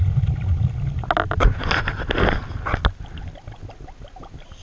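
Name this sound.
diver breathing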